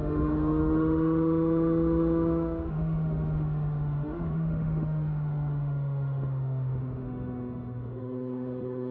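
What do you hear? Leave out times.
Triumph Street Triple S inline-three engine through an SC-Project SC1-R slip-on exhaust with its dB killer fitted, under way.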